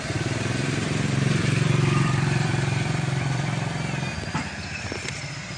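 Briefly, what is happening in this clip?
Mitsubishi Canter truck's diesel engine running.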